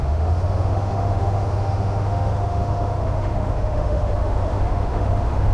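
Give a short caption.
Heavy diesel machinery, a wheel loader and ten-wheel dump trucks, running steadily with a deep engine rumble.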